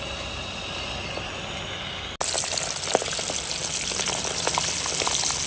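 Gas burner on a cylinder-top stove hissing steadily just after being lit. About two seconds in, it cuts to a louder, dense sizzle with many small crackles as a coated chicken drumstick is deep-fried in hot oil.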